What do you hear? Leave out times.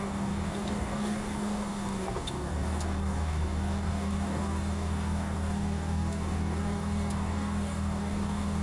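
Chrysler M37CDN army truck's 251 flathead six running steadily under way, heard from inside the cab.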